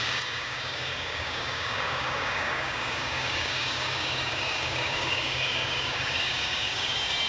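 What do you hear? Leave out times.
Airliner engines running loud and steady: a deep rumble under a dense roar.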